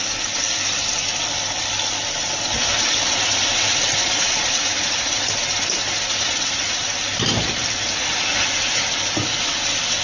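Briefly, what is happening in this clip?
Sliced onion and tomato sizzling in a nonstick frying pan as a plastic spatula stirs them. The spatula scrapes and knocks against the pan now and then.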